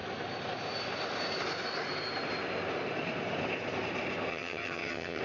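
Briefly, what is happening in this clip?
Union Pacific 844 steam excursion train passing close by.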